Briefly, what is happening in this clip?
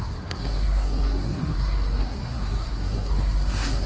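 A cricket trilling steadily at a high pitch over a constant low rumble.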